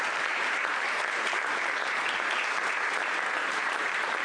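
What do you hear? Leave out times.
Audience applauding.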